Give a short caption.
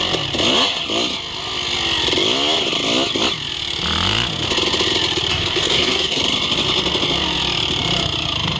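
Suzuki RM250 single-cylinder two-stroke engine being ridden hard. Its pitch rises and falls over and over with throttle and gear changes.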